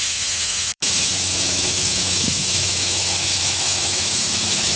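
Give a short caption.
Water spraying under pressure from a leak in a rusty water supply pipe, where the pipe was kinked.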